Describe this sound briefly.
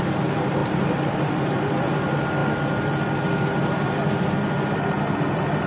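Belt-driven induced-draft centrifugal fan running steadily on its electric motor during a trial run: a constant rushing hum of air and machinery.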